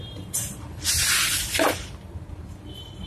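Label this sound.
dough kneading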